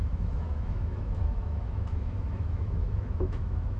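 Small restaurant kitchen background: a steady low rumble, with a few light clicks and clinks of utensils or dishes, the sharpest near the end.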